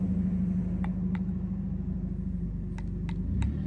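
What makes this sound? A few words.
engine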